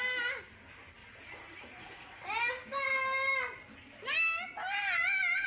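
A child's voice calling out in long, high-pitched, drawn-out shouts, four times, with a quieter gap of about two seconds after the first.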